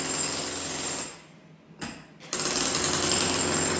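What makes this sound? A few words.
jackhammer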